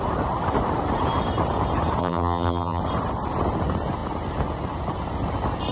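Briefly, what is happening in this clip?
Steady rush of wind and engine and road noise from a motorcycle being ridden at speed through traffic.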